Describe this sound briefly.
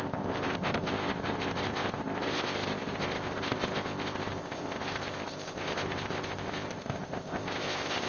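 Wind buffeting the microphone over the steady rumble of a passenger train running at speed, heard from an open coach door.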